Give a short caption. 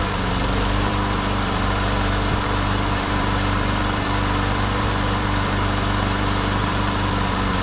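Hayter Ranger 53 lawnmower's petrol engine catching on the pull cord and running steadily.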